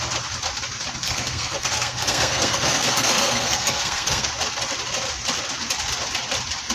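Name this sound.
rain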